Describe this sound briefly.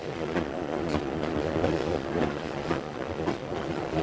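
Narrow-gauge railway carriage running along the track, heard from an open-sided coach: a steady rumble with irregular clicks of the wheels over the rail joints.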